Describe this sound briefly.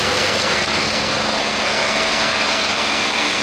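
An engine running steadily.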